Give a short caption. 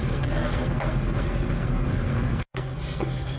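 Pot of spicy catfish stew bubbling on a tabletop burner against a steady low hum, with a few light clicks and clinks of dishes and cutlery.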